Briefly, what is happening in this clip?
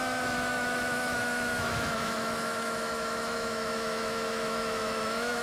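FPV quadcopter's electric motors and propellers whining steadily, picked up close by its onboard camera.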